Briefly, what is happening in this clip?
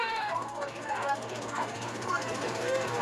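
Crowd of people talking and calling out.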